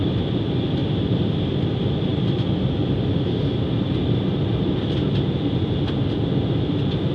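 Cabin noise of an Embraer E-Jet airliner climbing just after takeoff: its turbofan engines and the airflow make a steady low rumble with a thin, constant high whine above it.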